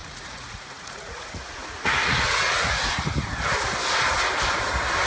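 A carbide-fed acetylene torch on the bow of a sulfur-fire fishing boat bursts alight about one and a half seconds in, then keeps up a loud, steady hiss.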